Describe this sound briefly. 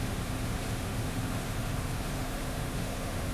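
Airford 12-volt portable piston tire air compressor running steadily with a low mechanical hum while it inflates a car tire.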